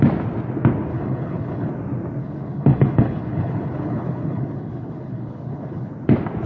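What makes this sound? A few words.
fireworks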